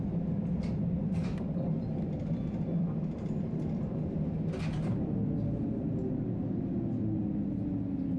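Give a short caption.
Ride inside a ZiU-682G trolleybus.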